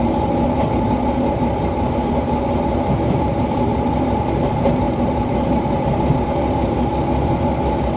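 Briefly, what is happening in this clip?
KiHa 120 diesel railcar's engine idling steadily at a constant pitch.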